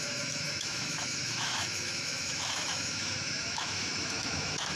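Screwdriver working against a CD-70 motorcycle's steel clutch basket and plates, giving several sharp metal clicks and a couple of short scrapes over a steady background noise.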